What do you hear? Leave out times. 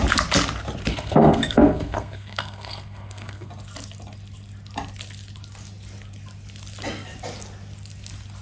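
Kitchen utensils and dishes clinking and knocking.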